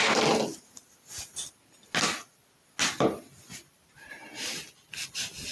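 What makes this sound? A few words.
leather rubbing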